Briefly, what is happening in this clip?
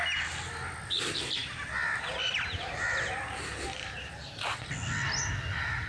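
Birds chirping and calling continually, many short chirps and quick rising and falling notes, over faint outdoor background noise.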